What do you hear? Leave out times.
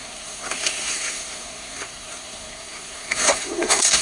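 Long steel through-bolt being fed through an electric motor's housing: scattered light metallic clicks and scrapes as it knocks against the casing.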